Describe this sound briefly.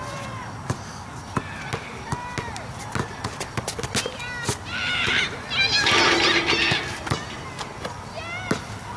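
A basketball bouncing on an outdoor hard court: repeated, irregularly spaced bounces of dribbling and loose balls, with voices in the background.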